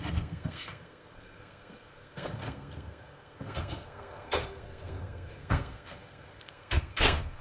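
A lidded enamelled steel roasting pan is set into an oven: a series of separate knocks, scrapes and clatters of metal, ending with a louder knock near the end as the oven door is shut.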